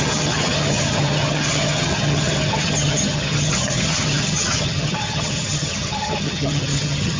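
Outdoor ambience carrying a low steady hum of distant vehicle traffic that slowly fades, with three brief sharp clicks in the second half and a couple of short faint bird calls.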